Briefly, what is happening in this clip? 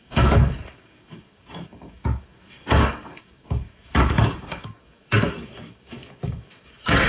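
Large kitchen knife chopping a bar of dark chocolate on a wooden cutting board.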